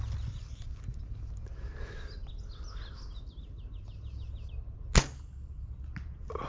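A compound bow is shot: one sharp crack of the released string, about five seconds in, with a brief ringing after it.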